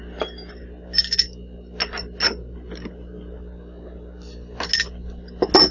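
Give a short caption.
Metal-on-metal clinks and knocks of a machined aluminium plate and the mill vise being handled as the workpiece is unclamped and taken out, a dozen or so separate sharp strikes with a little ringing.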